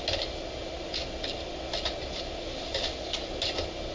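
Computer keyboard being typed on: a dozen or so separate keystrokes at an uneven pace, over a steady low room hum.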